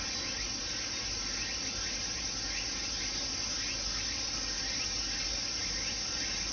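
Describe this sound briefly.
Cicadas chirring steadily.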